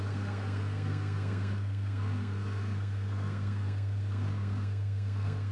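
Electrolux PerfectCare 600 front-loading washing machine running mid-cycle: a steady low hum over a soft hiss.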